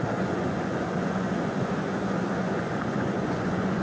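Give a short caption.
Steady road and wind noise of a moving car heard from inside the cabin with a window rolled down, under a faint low hum.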